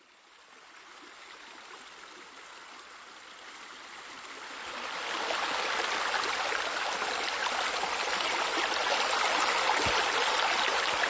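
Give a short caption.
Water splashing and trickling steadily, as from pool fountain jets and a spa spillway falling into the pool.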